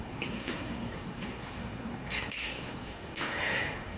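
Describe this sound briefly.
Fountain pens handled on a paper pad: faint pen-on-paper sounds and a few soft clicks and scrapes.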